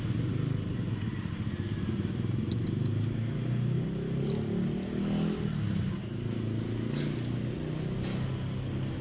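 A vehicle engine running with a steady low rumble, with a few faint clicks.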